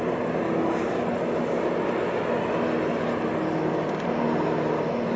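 A steady distant engine drone over a constant rush of noise, with a faint hum that wavers in and out.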